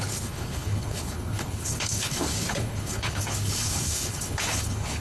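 Sticky Strip double-sided adhesive tape being pulled from its roll and pressed onto cardstock, with light rustles and small clicks of paper handling over a faint low hum.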